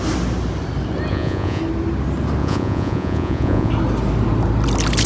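River water sloshing against a stone edge, with a steady low rumble of wind on the microphone. A few sharp splashy clicks come near the end.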